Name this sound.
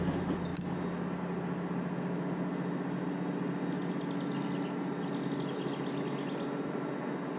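motor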